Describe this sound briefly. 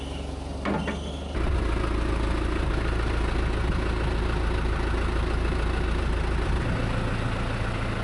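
Tractor engine running steadily while its front loader is worked, with sudden jumps in its pitch and loudness several times.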